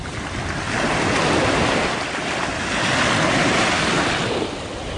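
Small waves of the Chesapeake Bay washing onto a sandy shore, swelling and easing twice, with some wind on the microphone.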